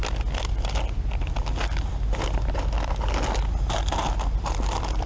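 Plastic and foil ration-pack packaging crinkling and rustling as it is handled: a quick, irregular run of crackles and crunches.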